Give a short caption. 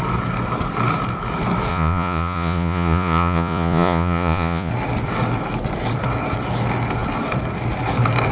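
Metal lathe turning: a steady motor hum with a fainter high whine, the chuck spinning without a break.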